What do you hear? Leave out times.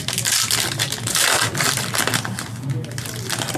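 Foil wrapper of a Panini Court Kings basketball card pack crinkling and tearing open in several bursts.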